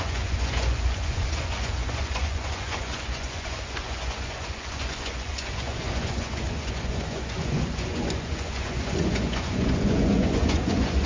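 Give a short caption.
Steady rain falling.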